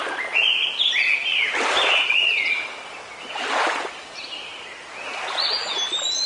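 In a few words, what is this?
birds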